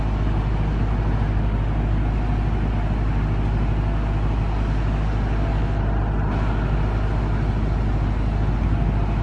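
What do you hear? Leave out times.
Airbus A330 jetliner on final approach: steady, unbroken noise from its two turbofan engines, mostly deep rumble, with faint steady tones above it.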